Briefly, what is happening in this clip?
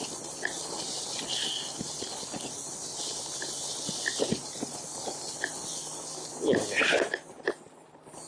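Steady hissing swish of tall grass brushing against an e-bike and the rider's legs while riding slowly through a field, with scattered knocks as the bike jolts over rough ground.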